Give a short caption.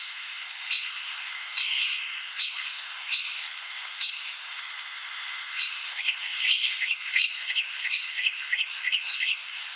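Small songbirds chirping over and over in quick, sharp notes, with short bursts of rapid trills mixed in.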